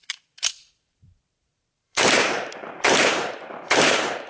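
Three short clicks, then three shots from a Grand Power Stribog SP10A3 roller-delayed blowback 10mm pistol, fired at a steady pace a little under a second apart, each ringing out into an echo.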